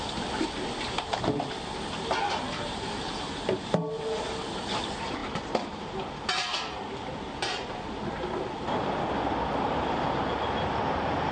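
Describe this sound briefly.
Soba-shop kitchen work.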